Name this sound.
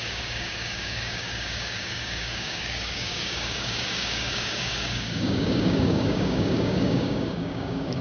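forge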